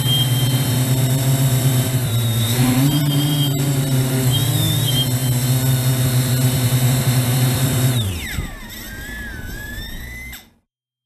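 Quadcopter with 480 kV brushless motors and propellers running with a steady hum, its pitch shifting a few times as the throttle changes. About eight seconds in, the motors spin down with a falling whine, leaving a rough rumble that fades out just before the end.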